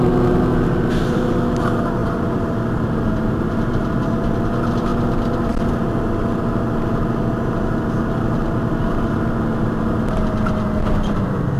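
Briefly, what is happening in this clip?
Mercedes-Benz Citaro city bus's rear-mounted diesel engine running while the bus stands still, heard from close behind the engine bay.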